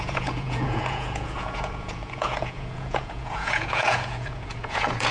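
Cardboard product box being opened and its inner tray slid out: scattered rustles and scrapes, with a sharp click about two and a half seconds in and a louder one about four seconds in.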